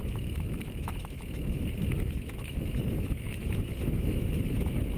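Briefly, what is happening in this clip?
Mountain bike riding down a dirt singletrack: tyres rolling on dirt and the bike rattling, under a low rumble.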